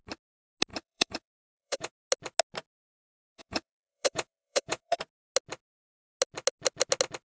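Phone on-screen keyboard key-press clicks as text is deleted and typed: a series of short, sharp clicks at an uneven pace, often in quick pairs, with a fast run of them near the end.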